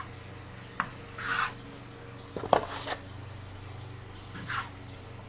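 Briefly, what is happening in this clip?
Wide taping knife scraping joint compound from a mud pan and spreading it over a drywall patch.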